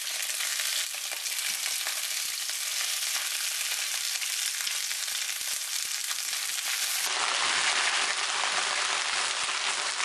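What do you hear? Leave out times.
Makanek sausages sizzling in hot olive oil in a stainless steel frying pan: a dense frying hiss that starts as the sausages go into the oil.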